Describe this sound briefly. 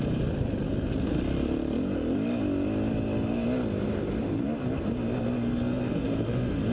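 Off-road dirt bike engine heard on board while riding a trail, revving up and falling back again and again as the rider works the throttle and gears, over steady rushing noise.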